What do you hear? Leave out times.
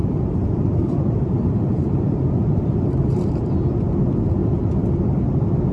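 Steady, loud cabin roar of a Boeing 737 MAX 9 in flight, heard from a window seat inside the cabin: the hum of its CFM LEAP-1B turbofans mixed with airflow rush, deep and unchanging.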